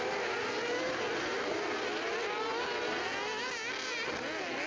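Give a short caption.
A pack of kart cross buggies racing on a dirt track, several motorcycle engines revving at once, their pitches rising and falling over one another as the drivers accelerate and lift.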